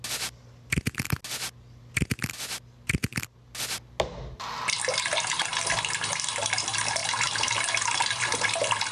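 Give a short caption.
Scattered clicks and knocks as skin-care containers, a jar and a squeeze tube, are handled at a bathroom sink.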